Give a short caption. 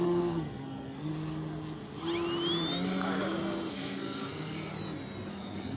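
Engine and propeller of a large radio-controlled aerobatic plane (Extreme Flight 78-inch Extra) buzzing in flight, its pitch stepping up and down several times as the throttle is worked.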